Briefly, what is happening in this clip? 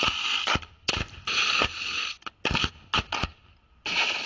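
Munition strikes on and around a target tank.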